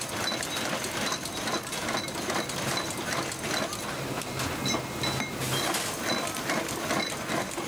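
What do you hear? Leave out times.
Stator production machinery running on a factory floor.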